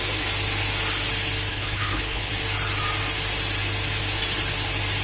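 Kadakani dough braid frying in hot oil: a steady soft hiss over a constant low hum, with one faint click shortly after the start.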